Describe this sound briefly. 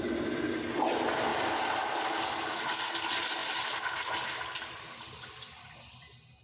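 A wall-hung toilet's manual flushometer valve flushing: a few clicks.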